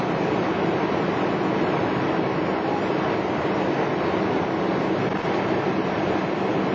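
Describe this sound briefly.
Bucket truck's engine running steadily, a loud, unbroken drone that keeps the boom's hydraulics powered while the lineman works aloft.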